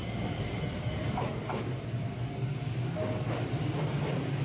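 Shizuoka Railway A3000-series electric train pulling away from the platform, with a steady low hum and its wheels clicking over rail joints several times.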